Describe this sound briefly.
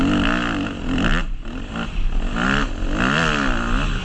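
Yamaha YZ250F motocross bike's four-stroke single-cylinder engine revving up and dropping back over and over as it is ridden hard around a track.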